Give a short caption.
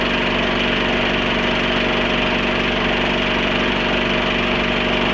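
Film projector running: a steady mechanical whir that does not change.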